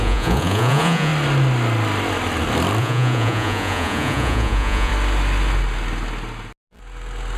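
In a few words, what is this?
car engine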